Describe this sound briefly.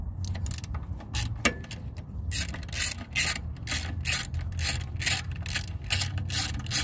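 Socket ratchet clicking as it backs out the 13 mm mounting bolts of an EGR valve.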